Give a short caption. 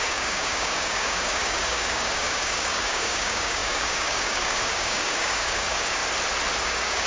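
Steady rush of stream water flowing over a shallow riffle.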